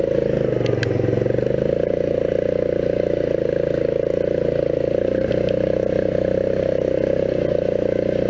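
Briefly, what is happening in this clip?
Riding lawn mower's engine running steadily while the mower drives over a rough dirt trail, with a few brief knocks and rattles.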